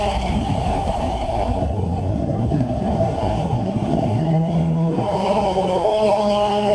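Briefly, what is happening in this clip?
DJI Phantom FC40 quadcopter's electric motors and 9450 propellers, heard close up from the camera on the aircraft, giving a loud, steady hum of several tones over a low rumble.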